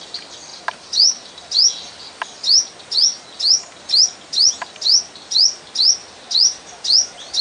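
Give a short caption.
Sunbird calling without pause.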